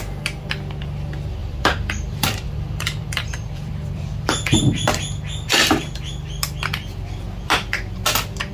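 Irregular sharp clicks and knocks of hand tools (side cutters and a screwdriver) and small metal plug parts handled on a workbench. The loudest knock comes about five and a half seconds in.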